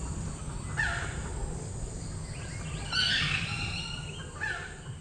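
Forest ambience: a steady high-pitched insect drone with bird calls over it, a short falling call about a second in and a longer run of falling notes from about three seconds in. The sound fades out near the end.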